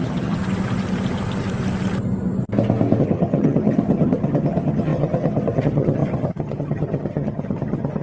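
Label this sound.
truck engine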